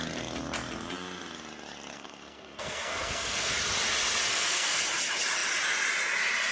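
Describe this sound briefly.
Radio-controlled model airplanes in flight.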